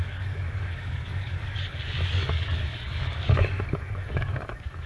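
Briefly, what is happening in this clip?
Wind buffeting the microphone of a camera carried on a paraglider in flight: a steady low rumble.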